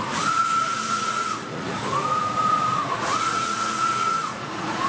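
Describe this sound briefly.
Wide-format inkjet printer printing, its print carriage shuttling back and forth across the media. Each pass gives a whine that rises, holds steady.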